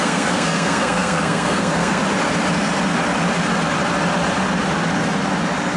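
500 Series Shinkansen bullet train passing on the track beside the platform: a loud, steady rush of wheel and air noise with a low rumble, dropping away sharply at the end as the last car goes by.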